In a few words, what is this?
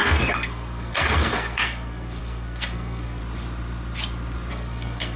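outboard motor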